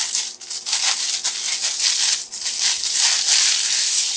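Clear plastic bag crinkling and rustling as it is worked off a boxed part by hand: a steady run of small crackles that dies down near the end.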